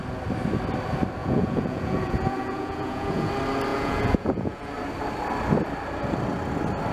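Low-floor articulated tram passing close by, its wheels rumbling on the rails under a steady whine of several tones, with a couple of sharp knocks about four and a half and six seconds in.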